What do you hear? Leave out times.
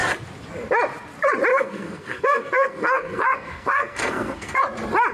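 East Siberian Laika barking at a caged animal: rapid runs of short, sharp barks broken by brief pauses, with a few longer noisy bursts mixed in.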